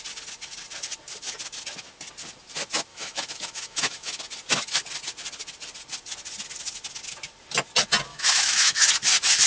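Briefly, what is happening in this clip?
A trowel scraping and smoothing mortar across a plywood floor.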